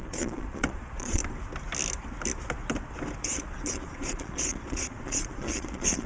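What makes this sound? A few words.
ratchet wrench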